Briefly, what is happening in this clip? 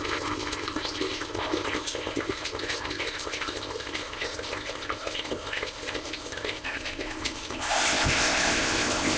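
Water running from an inlet pipe into a sewage pump chamber, a steady trickle and splash.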